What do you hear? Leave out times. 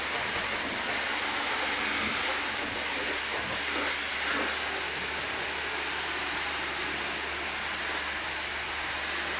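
High-pressure car-wash spray wand blasting water onto a car's bodywork: a steady, loud hiss.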